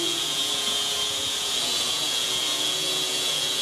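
Cheerson CX-33S tricopter in flight, its small motors and propellers giving a steady high-pitched whine with a lower hum beneath.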